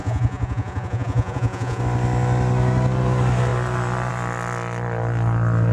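ATV engine running with a deep, steady note as the quad drives and slides through snow. It grows louder over the first three seconds, eases off, then rises again near the end.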